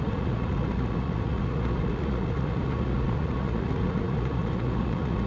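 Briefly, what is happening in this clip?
Airbus A319 cabin noise in flight: a steady, deep rush of airflow and engine noise heard from inside the cabin.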